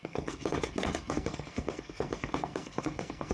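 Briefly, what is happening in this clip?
Metal spoon stirring thick shaving-foam and glue slime fast in a plastic bowl.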